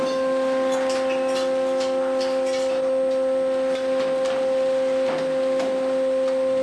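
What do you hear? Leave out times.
A steady whine made of several held tones, the strongest mid-pitched, unchanging throughout, with light scattered clicks and knocks over it.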